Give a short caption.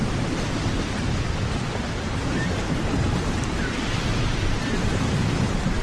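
Steady outdoor wind rumbling on the microphone, heaviest in the low end, with a few faint short high chirps scattered through it.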